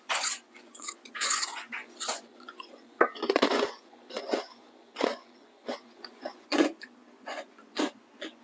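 Close-miked crunching of crispy fried snacks being bitten and chewed: a quick, irregular run of sharp, crisp crunches, loudest about three seconds in.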